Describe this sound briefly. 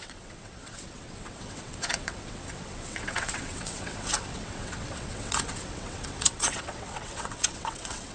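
Kittens playing in a plastic circular ball-track cat toy on straw: irregular light clicks and taps from the plastic track.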